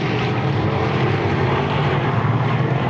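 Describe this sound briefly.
Several stock car engines running at racing speed, loud and continuous, their pitches rising and falling as the cars go by.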